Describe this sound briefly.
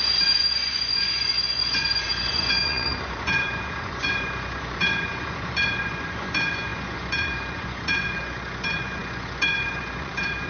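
Level-crossing warning bell.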